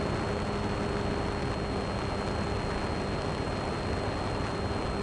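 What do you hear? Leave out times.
Motor and propeller of a radio-controlled model aircraft, heard from a camera on board: a steady high whine over rushing wind noise.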